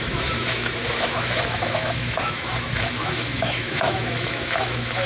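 Ground beef sizzling in a frying pan while a wooden spoon stirs it through. A few sharp clicks sound over the sizzle in the second half, the loudest about four seconds in.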